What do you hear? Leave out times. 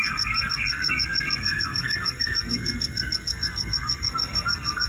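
Night chorus of insects and frogs.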